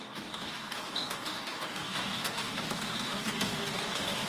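HO-scale Rivarossi diesel model locomotive running on track with momentum on, slowly gathering speed: a low motor hum that slowly grows louder, a faint high wavering squeal, and scattered small clicks. The owner finds it kind of noisy and thinks it probably needs lubrication.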